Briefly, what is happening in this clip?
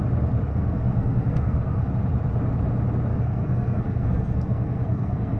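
Isuzu Erga city bus (PKG-LV234L2) heard from inside while under way.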